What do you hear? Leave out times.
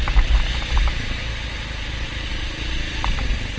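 KTM 690 Enduro R's single-cylinder engine running as the bike rides a rough dirt lane, under a heavy low rumble, with scattered knocks and clatters from the track.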